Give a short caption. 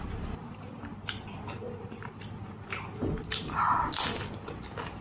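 Close-up eating sounds of pani puri: wet chewing and small crunches.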